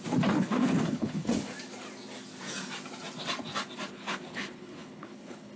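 Blue heeler dog panting, with a loud rush of noise about half a second in and a run of light ticks and short scuffs in the middle.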